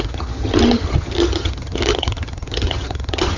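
A child chewing a hard, dehydrated female rhino beetle with his mouth closed, crunching loudly and repeatedly, about two or three crunches a second.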